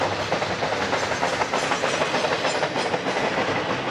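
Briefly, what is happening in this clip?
Double-stack intermodal container train's well cars rolling past, wheels clicking over the rail joints with a steady rumble.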